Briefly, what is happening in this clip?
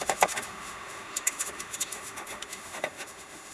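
Metal forks shredding cooked pork on a wooden cutting board: irregular light clicks and scrapes as the tines tap and drag against the board.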